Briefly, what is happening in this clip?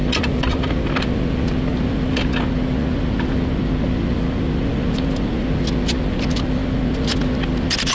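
Sharp metal clinks and clanks as a steel floor jack and jack stand are handled under the truck, in two clusters.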